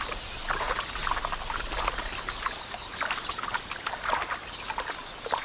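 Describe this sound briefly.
Irregular splashing and flapping in shallow water as helmeted terrapins seize small birds drinking at the water's edge, over a constant high twittering.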